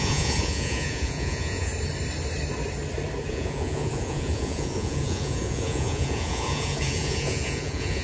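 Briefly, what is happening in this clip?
Freight train rolling steadily past.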